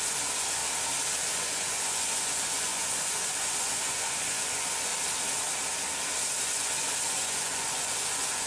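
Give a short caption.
Bulleid West Country class steam locomotive standing with steam hissing steadily from it, a continuous even hiss with no beats or breaks.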